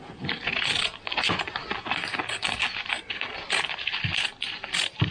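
Scissors snipping through a paper-backed vinyl decal sheet, with the sheet crinkling as it is handled: a string of short, irregular snips and clicks.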